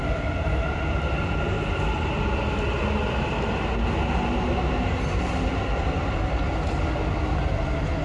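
Dubai Metro train running at the platform behind the screen doors: a steady rumble with an electric motor whine, one tone of which slides lower near the end as the train pulls in.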